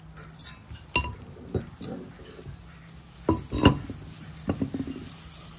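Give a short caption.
Wire whisk beating egg yolks and sugar in a glass bowl, clinking against the glass. First come scattered clinks and knocks.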